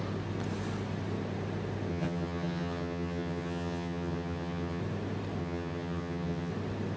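A steady low hum with a single short click about two seconds in.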